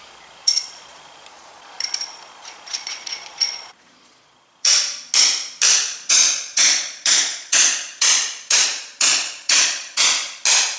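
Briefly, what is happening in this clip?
A hammer driving a 7-inch steel wedge anchor into the concrete slab.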